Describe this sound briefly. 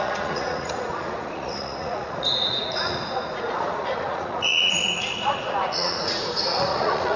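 Basketball game on a hardwood gym floor: sneakers squeak again and again in short high chirps, the ball bounces, and players shout, all echoing in the large hall.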